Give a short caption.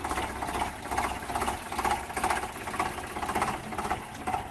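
A tractor engine runs steadily.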